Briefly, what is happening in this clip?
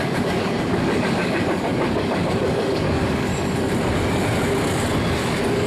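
Double-stack intermodal container train's well cars rolling past: loud, steady rumble of steel wheels on rail.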